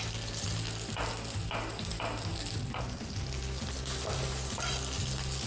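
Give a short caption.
Chef's knife slicing button mushrooms on a wooden cutting board: about eight sharp, irregular knocks of the blade meeting the board. Under them runs the steady sizzle of a steak searing in a hot oiled pan.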